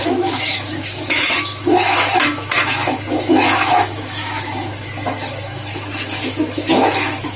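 Steel ladle scraping and clinking against the inside of a metal cooking pot as a thick curry is stirred, in irregular knocks and scrapes. The curry is being stirred without a break while rice-flour paste thickens it.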